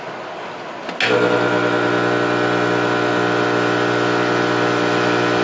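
Hot air blower switched on with a sharp click about half a second in, then its fan running with a steady whir. It is set to about 200 °C to heat the phone's touchscreen and soften its glue.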